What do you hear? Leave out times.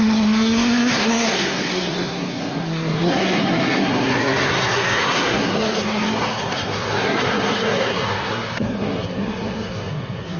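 Rallycross race car engines running hard and revving up through the gears, the pitch climbing and dropping back at each shift, in repeated loud waves as cars come past.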